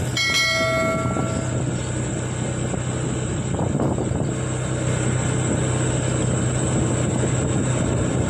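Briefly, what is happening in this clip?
Motorcycle engine running steadily at road speed, with wind rushing over the microphone.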